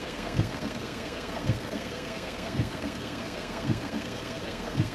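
Heavy rain falling on a car's windscreen and roof, heard from inside the cabin, with a dull thump from the windscreen wipers about once a second, five times.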